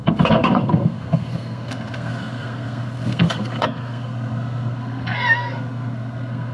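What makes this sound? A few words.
cat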